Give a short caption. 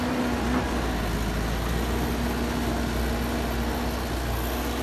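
Caterpillar E120B hydraulic excavator's diesel engine running steadily while it digs.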